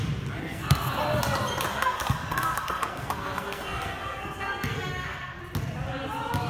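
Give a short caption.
Volleyball rally in a gymnasium: a volleyball is struck and thuds on the hardwood floor several times as sharp hits, over players' shouts and calls echoing in the hall.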